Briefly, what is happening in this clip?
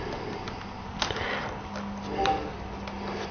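Small plastic clicks and taps of 3D-printed cable-chain links being handled and pressed together.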